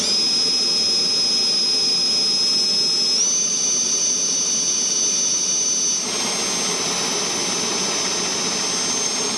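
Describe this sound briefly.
Electric drill running with a steady high whine as its bit cuts into a copper-nickel coin mokume gane billet clamped in a vise, the pitch shifting as the bit bites.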